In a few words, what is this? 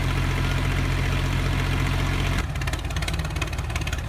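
engine sound effect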